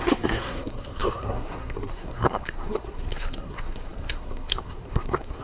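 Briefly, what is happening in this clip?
Close-miked eating sounds: biting and chewing braised, sauce-glazed meat on the bone, with wet, sticky tearing as the meat is pulled from the bone by hand. Irregular smacks and clicks, over a steady low hum.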